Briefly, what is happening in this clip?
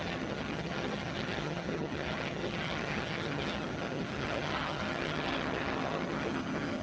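Boeing Chinook HC2 twin-rotor helicopter flying a display, its tandem rotors and twin turboshaft engines making a steady, continuous aircraft noise.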